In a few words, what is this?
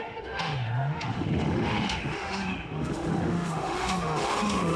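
car engine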